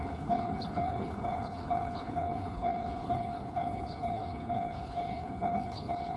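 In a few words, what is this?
crossing bell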